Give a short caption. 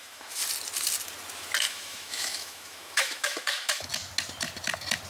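A stick pounding lumps of charcoal inside a bamboo tube to crush them: a few scattered knocks.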